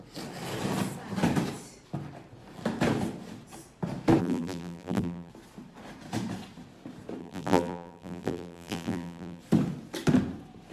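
Cardboard shipping box being cut open and handled: scraping and rustling cardboard with repeated knocks and thumps, about one a second, as the tape is slit and the flaps and box are pulled about.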